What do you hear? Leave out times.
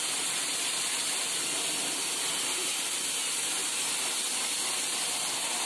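Kawasaki pressure washer running with its water jet spraying.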